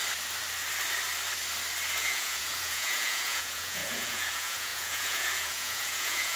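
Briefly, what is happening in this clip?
3D-printed toy train running at speed on its plastic track.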